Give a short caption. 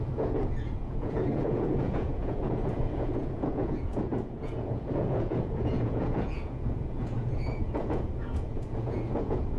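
Shinano Railway SR1 series electric multiple unit running on the line: a steady low rumble from the wheels and bogies, with irregular clicks as the wheels pass over rail joints.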